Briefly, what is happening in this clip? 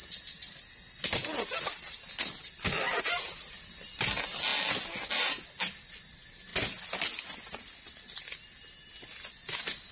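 Dodos, a flat chisel blade on a long pole, chopping into oil palm frond bases.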